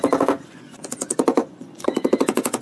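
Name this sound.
wooden mallet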